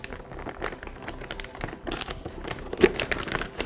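Clear plastic wrapping bag crinkling and rustling as a network switch is worked out of it by hand, in irregular fits and starts, with a light knock about three seconds in.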